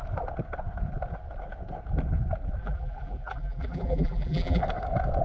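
Muffled underwater rumble and sloshing picked up by a submerged camera, with many scattered clicks and crackles; it grows louder about two seconds in.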